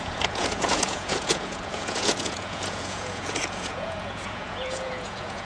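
Red-bellied woodpecker pecking at a suet feeder on a wooden post: a quick, irregular run of sharp taps that thins out about halfway through. After that come a few soft, low hooting notes, the first rising and the rest held.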